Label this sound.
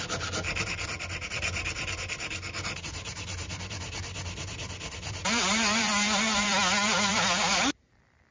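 sanding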